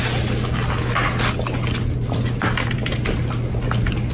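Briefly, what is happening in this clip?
People chewing and biting fried food: scattered short mouth clicks and smacks.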